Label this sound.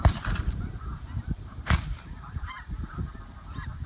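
goose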